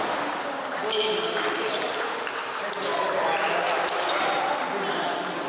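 Table tennis balls clicking off bats and table tops during rallies in a hall, over the murmur of voices.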